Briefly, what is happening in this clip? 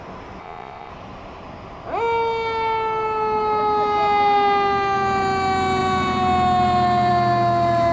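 Tower ladder fire truck responding, sounding its air horn in two long blasts whose pitch sags as each is held.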